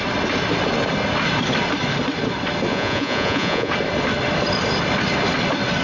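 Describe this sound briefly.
A departing passenger train's coaches rolling past, their wheels clicking steadily over the rail joints, with a few brief high squeals from the wheels.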